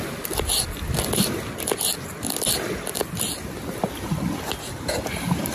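A folding pocket knife chopping vegetables (onion, then a carrot) on a plate: irregular sharp taps of the blade striking the plate, roughly one every half second to second, with crunching of the cuts. Low wind rumble runs underneath.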